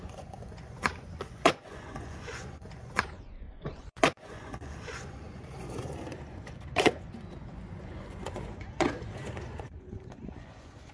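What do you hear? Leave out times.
Skateboard wheels rolling on concrete, with about ten sharp clacks from tail pops, board slides on a ledge and a handrail, and landings.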